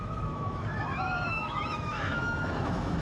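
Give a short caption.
Roller-coaster riders screaming.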